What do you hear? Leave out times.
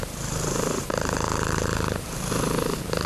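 A cat purring steadily, the low rumbling purr swelling and easing with each in-breath and out-breath.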